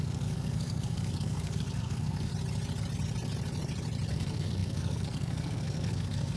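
Outrigger boat's engine running steadily under way, over a rush of wind and water.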